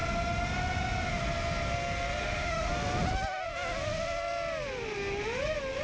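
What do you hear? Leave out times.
Quadcopter motors and propellers whining, the pitch constantly rising and falling as the throttle changes, heard from the drone's onboard camera.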